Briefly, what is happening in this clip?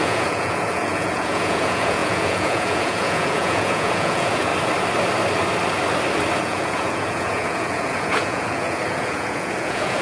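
Steady rush of running water in the otter pool.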